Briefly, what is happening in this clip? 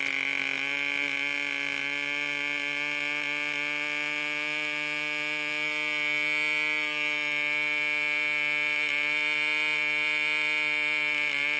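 RYTM 2.5cc model diesel engine, a compression-ignition two-stroke, running at full speed on a test stand and turning a 9x6 propeller at about 9,000 rpm.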